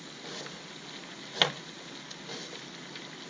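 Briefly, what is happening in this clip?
Knife slicing an onion into half rings and knocking on a cutting board.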